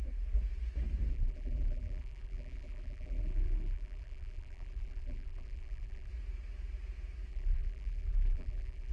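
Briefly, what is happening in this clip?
Jeep crawling slowly over rocks in a creek bed: a steady low engine rumble, with scattered knocks and creaks from the wheels and chassis on rock.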